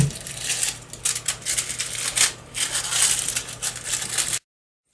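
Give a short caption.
Bengal kittens playing with toys on a stone floor: rapid clattering and rustling of toys and paws.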